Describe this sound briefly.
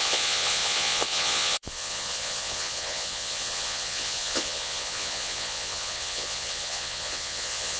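Small chanda fish frying in hot mustard oil in an aluminium kadai: a loud sizzle that starts the moment the fish go in, with a metal spatula now and then scraping as they are stirred.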